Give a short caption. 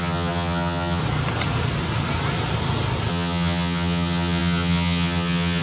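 Outdoor background noise.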